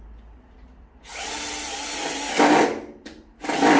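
Electric drill driving a screw, most likely fixing a blind bracket to the window frame. It runs steadily for about a second and a half with a faint whine and gets loudest just before it stops. A second short burst follows near the end.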